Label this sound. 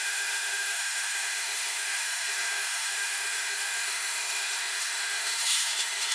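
wood lathe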